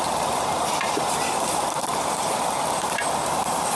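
A wood campfire crackling: scattered sharp clicks and pops, about one a second, over a steady hiss, with a wooden spoon working stew in a metal cookpot over the flames.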